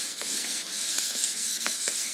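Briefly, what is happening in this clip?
Hand-held whiteboard eraser wiping marker off a whiteboard: a steady scratchy rubbing, with scattered light knocks of the eraser against the board.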